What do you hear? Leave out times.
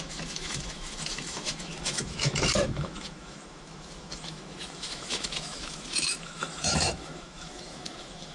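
A few light clinks and knocks of metal engine parts and tools being handled.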